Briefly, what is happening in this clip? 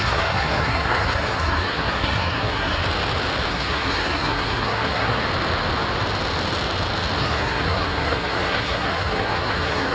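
Space Launch System RS-25 liquid-hydrogen, liquid-oxygen rocket engine running steadily on a static hot-fire test: a continuous, even rushing noise that neither rises nor falls.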